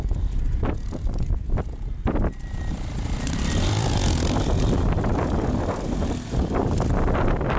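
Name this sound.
motorcycle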